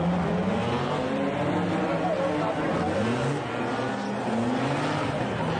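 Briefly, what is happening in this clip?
Drift car engines revving up and down again and again during donuts, over the noise of spinning, squealing tyres.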